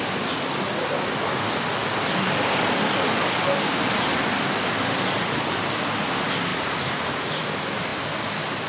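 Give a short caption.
Town street ambience on wet roads.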